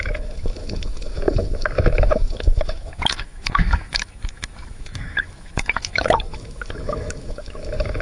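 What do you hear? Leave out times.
Muffled water sloshing and gurgling around a waterproof camera on a speargun, at the surface and underwater.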